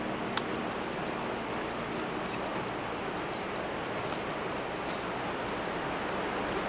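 Soča River flowing: a steady rush of water, with two sharp clicks in the first second and faint high ticks scattered throughout.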